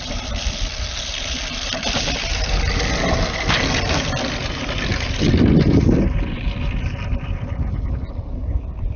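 Steel runners of an ice windsurf board hissing and scraping across lake ice as the board sails past close by, the hiss swelling and then fading away. A low rumble of wind on the microphone runs underneath, with a loud low surge about five and a half seconds in.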